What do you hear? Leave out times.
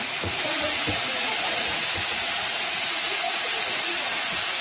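Steam locomotive hissing steadily, a continuous hiss of escaping steam, with faint voices in the background.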